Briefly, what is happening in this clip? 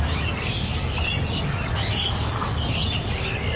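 Many small birds chirping and calling over and over, with a steady low background rumble beneath them.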